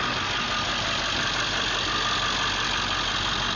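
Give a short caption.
Ford 7.3 Powerstroke turbodiesel V8 idling steadily.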